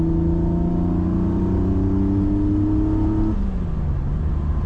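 BMW M30B35 3.5-litre straight-six with individual throttle bodies and a full exhaust, heard from inside the cabin, pulling under throttle. About three and a half seconds in, the pitch drops and the engine settles to a steady, lower drone. It is running on a rough, very rich startup tune.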